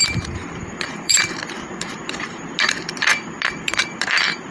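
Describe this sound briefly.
Metal spoon stirring honey and baking soda in a glass bowl, scraping and clinking against the glass in irregular strokes; the sharper knocks leave the bowl ringing briefly.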